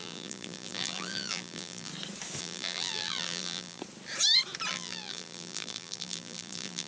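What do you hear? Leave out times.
Two-week-old F1 Savannah kittens mewing: a series of short, high, thin mews that bend in pitch.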